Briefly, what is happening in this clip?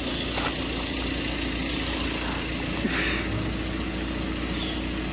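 Steady low mechanical hum, like an idling engine.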